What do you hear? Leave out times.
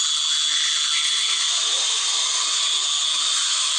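Angle grinder with a narrow belt-sander attachment grinding rust and pitting off a steel rifle barrel: a high-pitched whine over harsh rasping.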